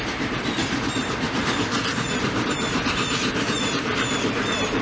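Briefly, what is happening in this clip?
Steam-hauled passenger train, Milwaukee Road 261's excursion, rolling over a highway overpass: steady wheel-on-rail noise with a clickety-clack as the passenger cars pass.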